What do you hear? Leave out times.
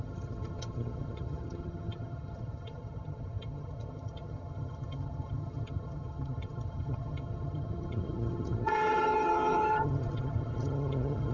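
Steady car engine and road rumble, heard from inside a moving car, with faint ticking at an even pace.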